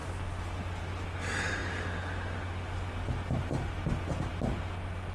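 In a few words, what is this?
room tone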